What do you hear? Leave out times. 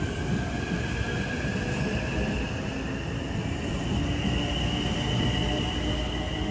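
LIRR M9 electric multiple-unit train accelerating out of the station, its traction motors whining in several tones that climb slowly in pitch over the rumble of steel wheels on rail.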